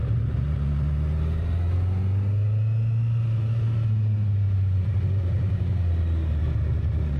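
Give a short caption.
Honda CBR1000RR's inline-four engine under way on the road.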